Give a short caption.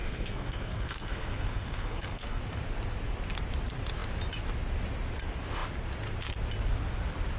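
Climbing rack of cams and carabiners on a harness jangling and clinking as gear is handled.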